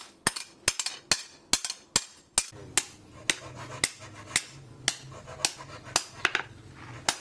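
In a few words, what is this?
hammer on anvil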